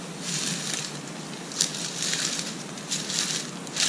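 Footsteps crunching through dry leaf litter at a steady walking pace, the crunches getting louder near the end as the walker comes closer.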